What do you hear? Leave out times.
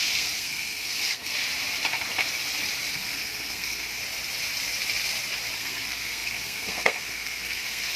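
Garden hose spraying a jet of water onto pigs and the concrete pen floor: a steady hiss.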